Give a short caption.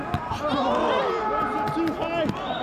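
Footballers shouting and calling to one another on the pitch, with the thud of the ball being kicked now and then. There is no crowd noise: the stands are empty.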